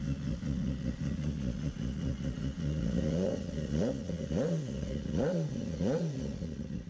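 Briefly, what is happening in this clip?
BMW S1000RR inline-four motorcycle engine started on the electric starter.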